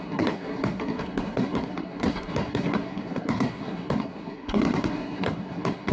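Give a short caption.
Aerial firework shells bursting overhead.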